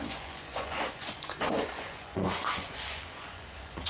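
Handling noise from packing a folding bicycle: a few separate light knocks and clicks as parts are moved, the loudest a little past the middle.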